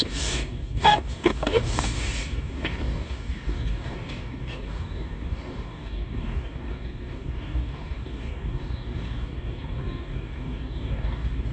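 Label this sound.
blister packaging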